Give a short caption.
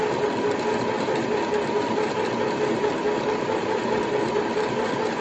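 Aldi Midi sewing machine's motor running at full speed to wind thread onto a bobbin, a steady even whir with a constant pitch.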